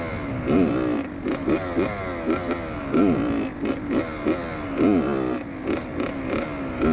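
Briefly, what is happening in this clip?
Dirt bike engine being ridden, revving up and easing off again and again as the throttle is opened and closed.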